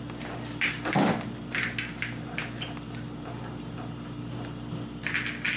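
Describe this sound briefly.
A kitten pouncing at a bungee bird toy on a hard tiled floor: scattered sharp taps, thumps and scuffs of paws and toy hitting the floor.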